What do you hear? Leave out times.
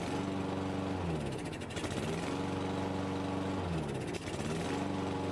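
Toro Recycler 22-inch mower engine pull-started.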